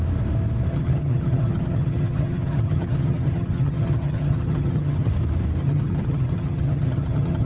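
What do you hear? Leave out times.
Boeing 787-9 cabin noise during the takeoff roll: jet engines at takeoff thrust over a low, steady rumble.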